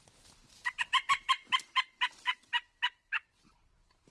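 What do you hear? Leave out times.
Wild turkey toms gobbling and calling in long rapid runs of pitched notes: a quick burst.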